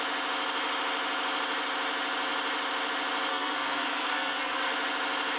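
Radio-controlled model construction machine running with a steady, even idling engine note.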